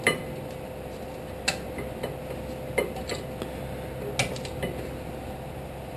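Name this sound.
brake pad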